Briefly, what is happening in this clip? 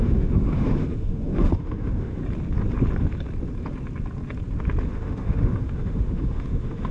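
Mountain bike riding fast over a dirt singletrack: wind buffeting the camera microphone and the tyres rumbling over the ground.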